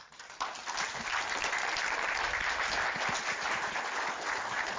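Audience applause at the end of a talk: many hands clapping, building within the first second, holding steady, then starting to fade near the end.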